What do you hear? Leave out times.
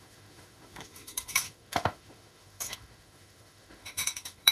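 Metal spoon clinking and scraping against a ceramic bowl while scooping out tofu filling.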